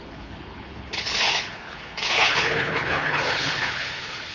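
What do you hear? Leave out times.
Handling and movement noises of someone leaving a table and fetching a sample: a run of small clicks and knocks early on.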